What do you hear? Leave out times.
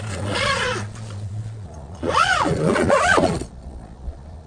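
A tent door zip being pulled shut in three strokes, its pitch swooping up and down with each pull.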